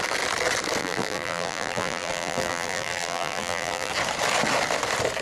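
Inflated latex modelling balloons being wrapped and twisted together by hand, rubbing and crackling against each other in a continuous dense run of small clicks.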